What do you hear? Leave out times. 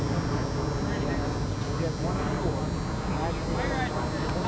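Indistinct voices of players talking and calling out across a softball field, over a steady low rumble.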